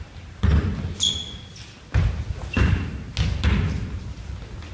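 Basketball bouncing on a hardwood gym floor: about five separate thuds, the loudest about a second in. Short high squeaks, like sneakers on the floor, come in between.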